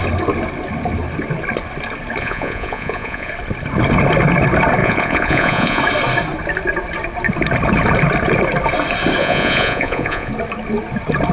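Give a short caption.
Scuba diver's regulator breathing heard underwater.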